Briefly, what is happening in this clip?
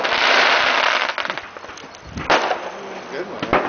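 Consumer fireworks going off.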